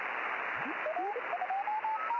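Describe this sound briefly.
Shortwave radio receiver hiss with whistles gliding up in pitch, the sound of the dial being tuned across signals.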